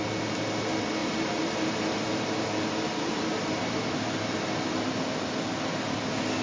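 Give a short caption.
FANUC RoboDrill vertical machining center running a cutting program, its spindle and the machine making a steady whirring hiss with several steady tones.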